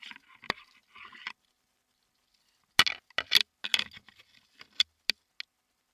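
Rustling scrape, then a quick series of about eight sharp clicks and knocks from handling a switched-off Stihl MS200T top-handle chainsaw against climbing hardware: its plastic body, carabiners and lanyard clips knocking together.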